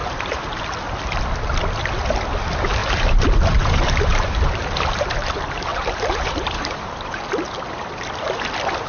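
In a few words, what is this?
frying onions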